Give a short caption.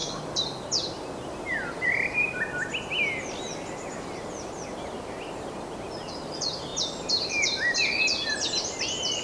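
Songbirds singing: about four phrases of a fast, high trill, with lower chirps between them, over a steady background hiss.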